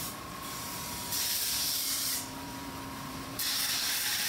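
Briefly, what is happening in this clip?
Kitchen knife blade pressed again and again against a motor-driven grinding wheel.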